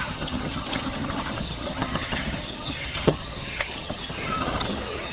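1:10 scale RC rock crawler on a Traxxas TRX-4 chassis driving up a forest slope, its tyres crunching and crackling over dry leaf litter and sticks. There is one sharp crack a little past the halfway point.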